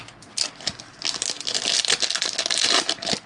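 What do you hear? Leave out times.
Foil wrapper of a 2020 Bowman baseball card pack being torn open and crinkled by hand.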